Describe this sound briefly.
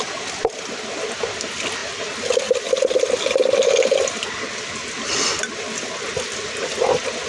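Stream water running over rock while a hand rubs and swishes water inside an aluminium cooking pot being washed.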